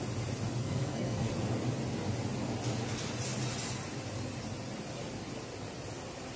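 Automatic card-to-card laminating machine running steadily: a continuous mechanical rumble and hiss, with a short burst of higher hiss about three seconds in.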